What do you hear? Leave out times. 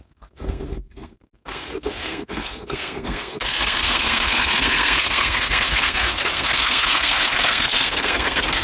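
Sanding: rapid rubbing strokes of abrasive on the workpiece, in several stretches with short pauses between them.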